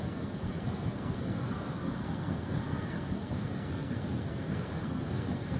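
Wind buffeting the microphone, a steady low rumble, with faint distant carnival sounds underneath.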